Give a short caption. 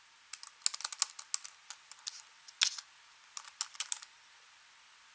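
Irregular keystrokes clicking on a laptop keyboard, in uneven runs of typing.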